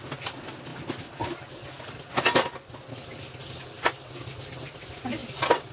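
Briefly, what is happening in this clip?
Dishes and utensils being handled at a kitchen sink.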